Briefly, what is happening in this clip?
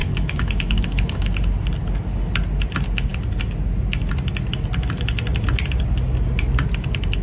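Steady, fast typing on a 40% mechanical keyboard with stock, unlubed Gateron Yellow KS-3x47 linear switches, PBT Cherry-profile keycaps and an acrylic sandwich case: a dense, unbroken stream of keystroke clacks. The unlubed switches still have spring ping, by the uploader's account.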